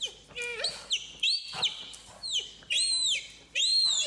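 Rubber squeaky toy ball pressed repeatedly under a bare foot, giving a string of high squeaks, each rising and then falling in pitch, about two a second.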